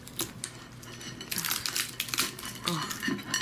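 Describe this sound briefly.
Cooked crab shell being cracked and pulled apart by gloved hands: a run of sharp cracks and snaps with crunching and tearing.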